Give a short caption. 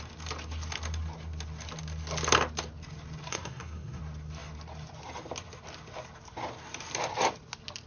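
Gloved hands sorting through a bundle of insulated power-supply wires, with scattered rustling, clicks and taps as the wires and the metal case are handled.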